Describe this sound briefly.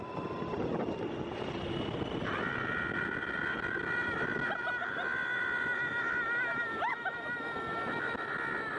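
Riders screaming and whooping on a fast open-air Test Track ride vehicle, with wind rushing over the microphone and a high whine from the vehicle that rises and falls.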